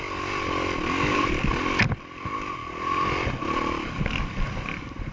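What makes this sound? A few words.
dirt bike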